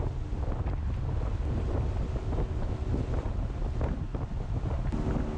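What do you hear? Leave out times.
Aluminum boat running at speed under a Honda 8 hp twin-cylinder four-stroke outboard: heavy wind buffeting on the microphone and the hiss of spray off the hull, with a faint steady engine tone that comes and goes.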